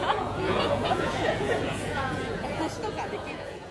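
Several people chatting, with laughter; the voices fade away toward the end.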